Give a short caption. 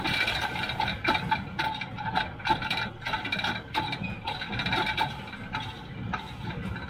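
John Deere 348 small square baler and its #42 pan kicker running while towed through the field: a steady, dense clatter of knocks and rattles from the working machinery.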